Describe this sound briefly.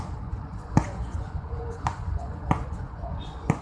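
A basketball being dribbled on a hard outdoor court.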